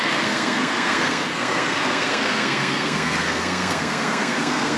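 Steady outdoor road ambience of traffic and wind, with a low engine hum for about a second near the middle.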